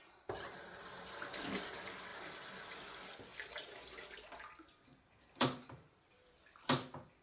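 Water running from a tap into a glass for about four seconds, starting abruptly a little under half a second in and trailing off. Then two sharp knocks, about a second apart, which are the loudest sounds.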